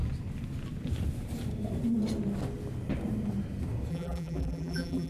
Berninabahn, Ansage der Aussicht ins Puschlav
Berninabahn, Rhätische Bahn von Berninapass bis Tirano Italien, Durchsage der Aussicht, Weltkulturerbe